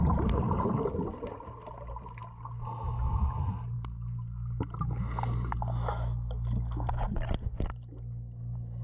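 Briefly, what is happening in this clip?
Underwater sound of a diver breathing.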